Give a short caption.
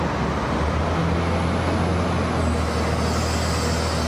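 Wheel loader's diesel engine running steadily as its bucket pushes into a heap of soybean meal, a constant low hum under an even machinery noise.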